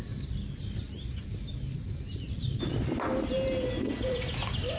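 The lid of a jar of lentils being twisted open by hand: a short scrape and rattle about three seconds in, over a low steady background rumble. Faint bird chirps come before it and a wavering bird call follows it.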